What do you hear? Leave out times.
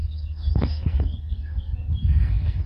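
Small birds singing and chirping over a low, uneven rumble.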